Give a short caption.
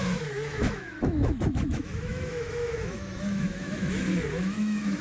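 Motors and propellers of an iFlight Nazgul Evoque F5, a 5-inch FPV quadcopter, buzzing as heard from its onboard camera, the pitch rising and falling with the throttle.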